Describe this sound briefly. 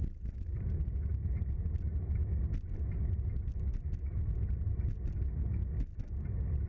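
Wind noise buffeting the microphone of a bicycle-mounted action camera while riding over asphalt, with frequent small knocks and rattles from bumps in the pavement.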